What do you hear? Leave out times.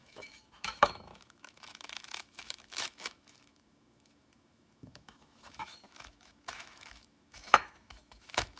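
Large kitchen knife cutting through a raw green cabbage half on a wooden cutting board, cutting out the hard core: crisp crunching and crackling of the dense leaves in bursts.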